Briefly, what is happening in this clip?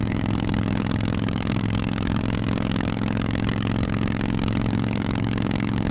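Harley-Davidson Forty-Eight's 1200 cc Evolution V-twin through loud Vance and Hines exhausts, running at a steady speed with an even exhaust note.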